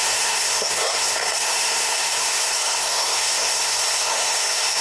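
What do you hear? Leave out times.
Sandblasting gun in a blast cabinet, hissing steadily as compressed air and abrasive grit strip rust and paint off the pressed-steel body of a 1940s Buddy L toy dump truck, with a steady hum underneath.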